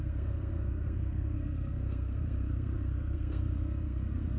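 Dirt bike engine running at low throttle, a steady low rumble, with two light clicks about two and three and a half seconds in.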